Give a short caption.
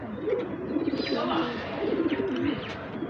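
Domestic pigeons cooing, one low warbling coo after another.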